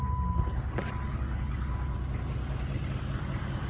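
GM 6.5-litre turbo-diesel V8 of a 1996 GMC Sierra idling steadily with a low rumble, just started after the glow-plug wait. With 390,000 miles on it, it runs well.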